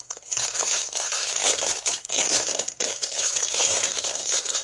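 Clear plastic bag of diamond painting drill packets crinkling as it is handled, in irregular crackles.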